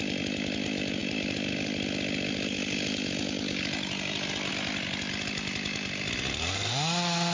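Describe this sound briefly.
Stihl MS500i two-stroke chainsaw cutting into a tree.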